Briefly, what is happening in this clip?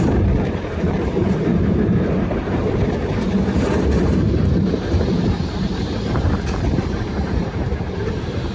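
Heritage tram running along the track: a steady low rumble with a few sharp clicks from the wheels on the rails.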